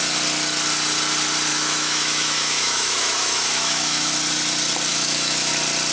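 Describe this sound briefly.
Newly installed 10 HP Briggs & Stratton engine on a log splitter, running steadily at a constant speed.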